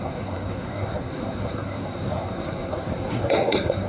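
Sauce simmering in a pot with a faint bubbling crackle. Two sharp clinks come close together about three and a half seconds in.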